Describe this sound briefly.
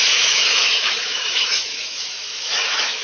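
Freshly washed spinach sizzling and hissing loudly in hot oil with fried onions as it is stirred, the water on the leaves spitting in the oil; the hiss dips briefly a few times.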